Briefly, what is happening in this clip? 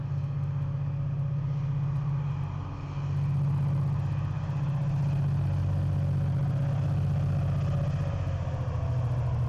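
Irish Rail class 071 diesel locomotive, with its EMD V12 two-stroke engine, running under load as it hauls an ore train. It is a deep, steady engine drone that grows louder as the locomotive approaches.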